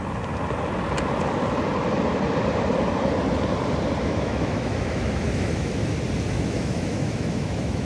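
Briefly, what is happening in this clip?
Ocean surf washing up a beach of rounded cobbles and raking back over the stones.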